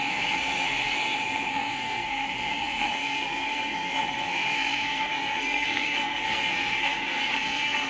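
Sound from the Loksound 5 decoder of an HO-scale SAR GMAM Garratt model, played through its small onboard speakers as the model creeps slowly forward. It is a steady hiss with a constant whine underneath.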